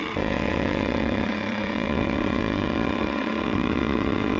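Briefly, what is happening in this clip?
Small fishing boat's outboard motor running steadily under way, with water noise from the hull and wake.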